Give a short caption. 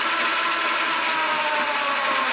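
Zero MX electric motorcycle's drivetrain spinning with the rear wheel off the ground: a motor whine with the drive chain running over the sprocket and plastic chain guide. It rises to a steady speed, holds there.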